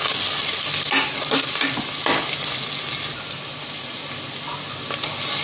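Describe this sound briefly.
Sliced onions, garlic and whole spices frying in hot oil in an aluminium pressure cooker, with a steady sizzle and a steel ladle stirring and knocking against the pan.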